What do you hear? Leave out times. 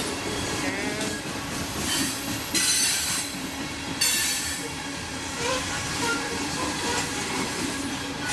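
Loaded coal hopper cars of a CSX freight train rolling past: a steady rumble of steel wheels on rail, with squealing wheel flanges and repeated clicks over the rail joints.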